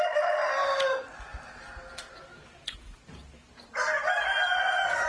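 A rooster crowing twice: a long crow right at the start, and a second starting about three and a half seconds in, each dropping in pitch as it trails off.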